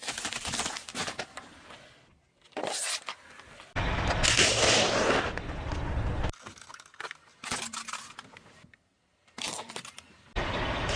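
A car tyre rolling slowly over apples and dry instant noodles on asphalt, crushing them with cracking and crunching. The sound comes as a run of short separate takes that each start and stop suddenly, and the tyre on the road adds a deep rumble under the two loudest ones.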